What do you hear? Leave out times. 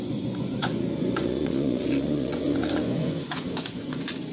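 Scissors snipping through the soft wall of a cup-noodle cup: a series of sharp clicks.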